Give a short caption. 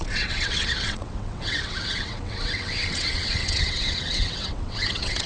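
Spinning fishing reel being cranked in several short runs, a whirring that starts and stops with brief pauses, over a steady low rumble.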